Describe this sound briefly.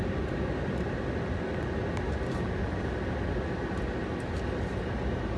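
A car driving: steady engine and tyre-on-road noise.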